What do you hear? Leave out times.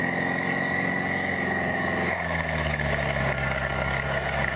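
Maverick flying car's rear-mounted engine, heard up close while driving on the road: a steady engine note for the first two-thirds.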